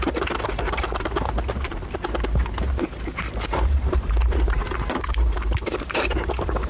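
Close-miked mouth sounds of raw giant shrimp being eaten: wet sucking and slurping of the meat from the shell, with many small rapid clicks, over a steady low hum.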